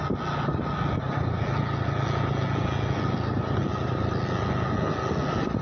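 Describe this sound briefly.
Motorcycle engine running steadily while riding at road speed, with heavy wind noise on the microphone.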